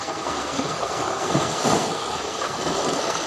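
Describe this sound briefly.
Shallow seawater washing and gurgling around rocks and a concrete wall at the shoreline: a steady, splashy wash with no distinct breaks.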